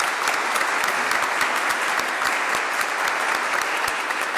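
Congregation applauding, the clapping thinning out near the end.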